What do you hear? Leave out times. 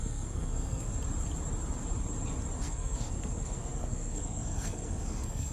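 Insects trilling in one steady, high-pitched drone over a low rumble.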